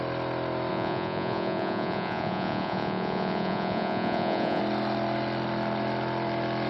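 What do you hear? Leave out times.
Chevrolet C10 pickup's engine held at high revs through a burnout, rear tires spinning on the pavement.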